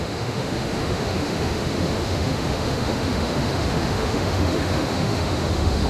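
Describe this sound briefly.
Mountain stream rushing over small waterfalls: a steady, even noise of falling water.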